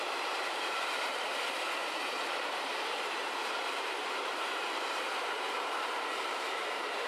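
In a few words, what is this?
freight train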